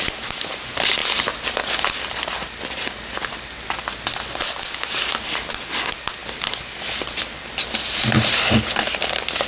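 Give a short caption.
Square origami paper rustling and crinkling in irregular bursts as sonobe units are folded, creased and handled, with small clicks and taps among them.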